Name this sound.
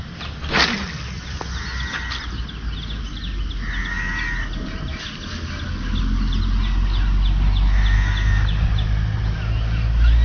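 bird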